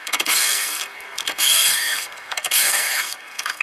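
Compact cordless electric screwdriver backing out the screws that hold a dashboard display, in three short whirring runs of under a second each. Light clicks fall between the runs.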